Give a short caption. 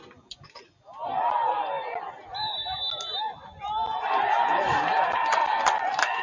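Spectators and players shouting and cheering as a lacrosse goal is scored.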